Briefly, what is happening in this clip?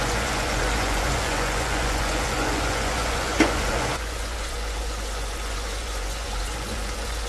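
Onion, tomato and green chilli frying in hot oil in an aluminium pressure cooker: a steady sizzle.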